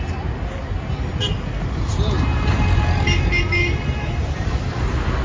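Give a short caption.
Busy street traffic: vehicle engines running and car horns tooting in short blasts several times.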